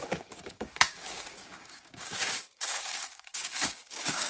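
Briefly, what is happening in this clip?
A small cardboard box being opened and the tissue paper inside rustled and crinkled by hand.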